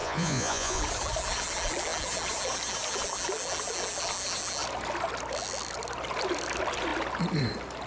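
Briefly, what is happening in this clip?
Shallow river current running over a riffle, a steady rushing and rippling of water.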